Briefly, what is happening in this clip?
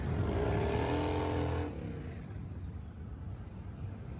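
Motorcycle engines rumbling at a rally.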